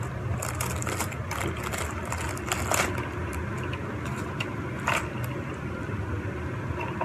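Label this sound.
background hum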